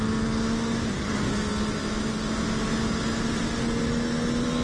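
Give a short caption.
MV Agusta Brutale 675's three-cylinder engine pulling steadily, its note rising slowly through the revs, under heavy wind rush.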